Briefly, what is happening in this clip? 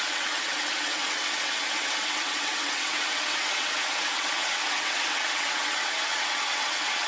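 Large band saw cutting lengthwise through a big log: a steady hiss with a constant hum underneath.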